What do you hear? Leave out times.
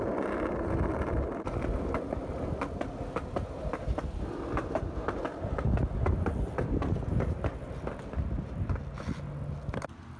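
Skateboard rolling over pavement: a steady rumble of the wheels, broken by many sharp clicks.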